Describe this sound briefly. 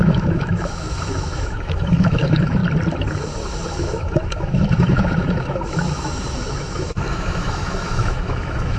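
Scuba breathing recorded underwater.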